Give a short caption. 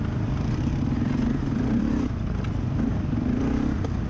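Quad bike (ATV) engine running while riding over a dirt track.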